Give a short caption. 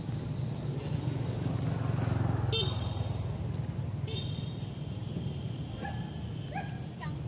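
Steady low rumble of road traffic.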